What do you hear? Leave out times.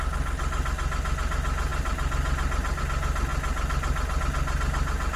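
Tractor engine running steadily with a constant high whine, heard from inside the cab.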